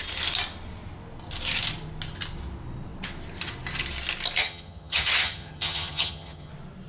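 Crisp fried rice papads crackling and rustling as a hand lifts and handles them on a steel plate, in several short crunchy bursts, the loudest about five seconds in.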